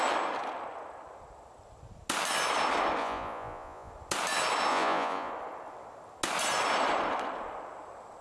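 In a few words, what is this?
pistol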